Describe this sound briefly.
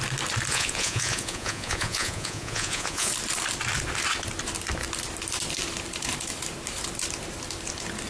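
Pokémon card booster packs being opened and the cards handled by hand: foil wrappers crinkling and a quick, irregular run of soft clicks and rustles as cards are shuffled and tapped. A faint steady hum runs underneath.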